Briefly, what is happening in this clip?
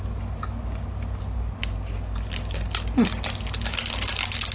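Bite and faint chewing of a crispy, chocolate-coated protein bar.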